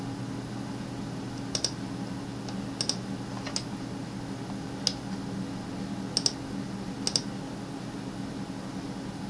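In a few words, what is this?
computer mouse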